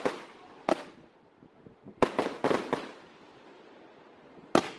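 Fireworks exploding overhead in sharp bangs, each trailing off in echo: a couple near the start, one about a second in, a rapid cluster of several between two and three seconds in, and a single bang near the end.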